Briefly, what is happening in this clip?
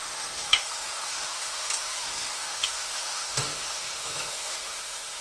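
Pastry dough deep-frying in hot oil.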